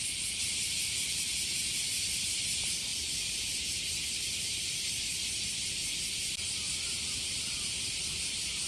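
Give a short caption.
Dense chorus of summer cicadas: a steady, high-pitched shrilling with a fine rapid pulsing.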